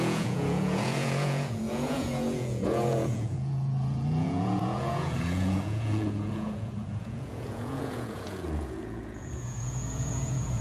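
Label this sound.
car engine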